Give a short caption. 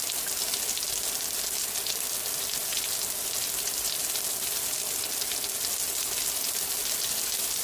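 Steady rain: an even, high-pitched hiss of many fine drops, with sharper single drop ticks scattered throughout.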